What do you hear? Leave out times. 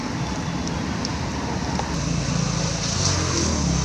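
Steady outdoor background noise with a motor vehicle's engine running.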